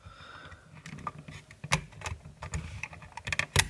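Small irregular plastic clicks and scrapes as a spudger pries at a pegged tab on a plastic toy figure's panel, over faint handling noise. A sharper click just before the end as the tab pops loose.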